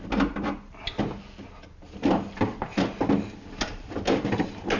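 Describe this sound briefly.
Irregular plastic clicks, snaps and knocks as a refrigerator's thermistor cover and air deflector are pried with a screwdriver and pulled off the inner back wall.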